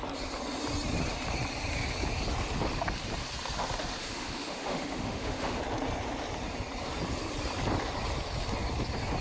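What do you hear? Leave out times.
Commencal hardtail mountain bike descending a rough dirt trail: tyres rolling over dirt and the bike rattling and clattering over bumps, heard from a handlebar-mounted camera, under a steady low rumble of wind on the microphone.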